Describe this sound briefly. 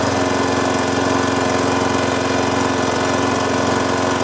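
Toro Recycler push mower's Tecumseh engine running, its speed surging up and down several times while the carburetor is adjusted.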